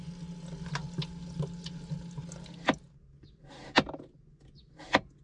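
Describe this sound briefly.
Kitchen sounds.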